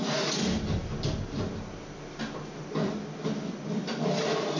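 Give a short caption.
Irregular metal knocks, clatters and scrapes from a baking tray and oven rack being handled in an open electric oven.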